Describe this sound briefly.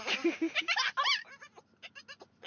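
Boston Terrier making excited whining cries that sound like a goat or a dolphin: a rapid pulsing string of short yips.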